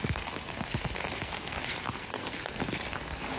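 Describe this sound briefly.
Steady rain falling, a dense hiss of drops with many small individual drop taps.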